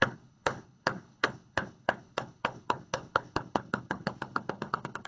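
A table tennis ball bouncing to rest on a hard surface: a train of light, sharp clicks that come ever faster and fainter until they run together and fade out near the end.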